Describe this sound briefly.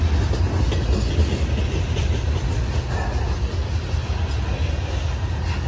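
Freight train of covered hopper cars and tank cars rolling past close by: a steady low rumble of steel wheels on the rails with occasional clicks.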